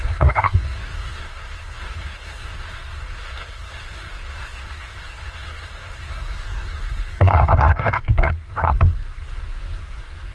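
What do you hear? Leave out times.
Stand-up paddleboard riding small breaking waves: rushing whitewater and repeated loud splashes of the paddle and board in the water, over steady wind buffeting on a paddle-mounted camera's microphone.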